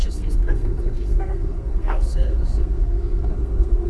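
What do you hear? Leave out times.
Inside a moving Amtrak Empire Builder passenger car: the train's steady running rumble with a constant hum and frequent small clicks and knocks from the car, and indistinct voices in the background.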